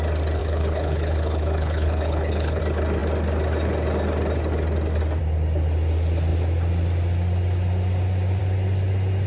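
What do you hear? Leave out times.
Borewell drilling rig's engine running steadily.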